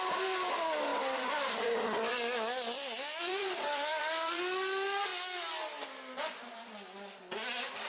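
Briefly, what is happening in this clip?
Formula-style single-seater race car engine at full throttle.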